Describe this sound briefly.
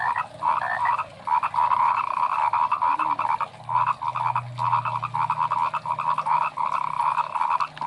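Frogs calling in spliced recordings. First comes a dense chorus of croaks.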